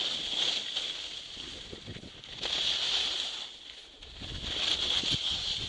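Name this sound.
skis on snow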